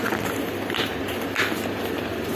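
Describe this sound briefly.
Plastic Ben 10 toy watch and its clear plastic packaging being handled: scattered sharp clicks and short crinkles, about ten in all, with pauses between.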